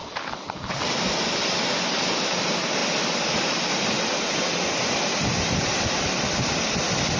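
Footsteps on a gravel track for about a second, then the steady rush of a small waterfall plunging into a rock pool, with some wind buffeting the microphone.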